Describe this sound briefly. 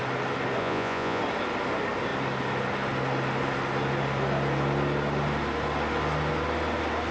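Vehicle engine running at low speed with steady tyre noise on asphalt, a continuous drone whose engine note steps up and down in pitch a few times.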